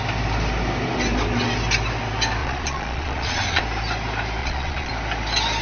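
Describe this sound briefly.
JCB JS81 tracked excavator's diesel engine idling steadily with a constant low hum.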